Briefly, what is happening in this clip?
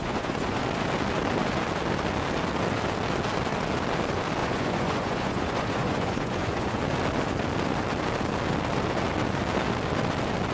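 Bell 206 JetRanger helicopter in flight, heard from the front seat with the doors off: steady, loud rotor and turbine noise.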